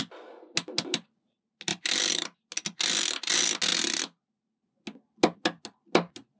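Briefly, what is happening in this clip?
Magnetic balls clicking and snapping together as rows and blocks of them are joined into walls, in uneven runs of sharp clicks.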